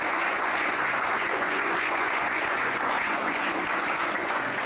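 Seated guests applauding steadily, greeting a newly married couple just presented as husband and wife.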